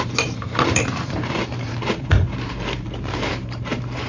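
Crunchy cereal being chewed by mouth, irregular small crackles, with one sharper knock about two seconds in.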